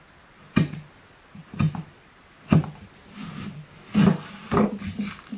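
Hand carving tool cutting into a wooden relief panel: about five short, sharp clicks as the blade bites and chips break away, with brief scraping strokes between them.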